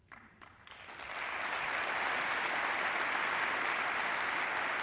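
Applause from members of Congress, starting as a few scattered claps and swelling about a second in to steady, sustained applause from the full chamber.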